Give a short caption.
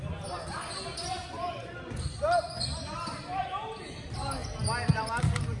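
Basketball bouncing on a hardwood gym floor during a game, with players and spectators talking and calling out in the background, echoing in a large gymnasium.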